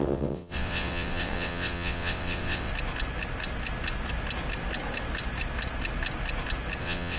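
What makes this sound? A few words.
clock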